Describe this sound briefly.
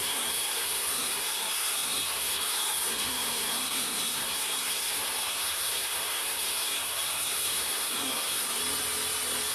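Corded electric drill with a buffing pad running steadily at an even speed while polishing a plastic motorcycle fuel tank: a constant motor whine mixed with the pad rubbing on the plastic.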